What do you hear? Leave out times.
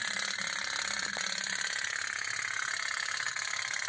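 Toy pop-pop steam boat running on water: its candle-heated tin boiler gives a rapid, steady putt-putting as it drives the boat along.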